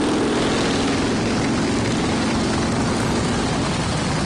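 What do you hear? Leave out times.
A long line of motorcycles riding past at low speed, their engines making a steady, dense noise. Short horn toots sound now and then.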